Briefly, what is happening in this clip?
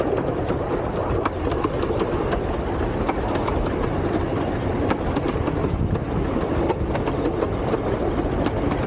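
Double-headed 12¼-inch-gauge miniature steam train running along the line: a steady rumble from the locomotives and coaches with many small clicks from the wheels on the track.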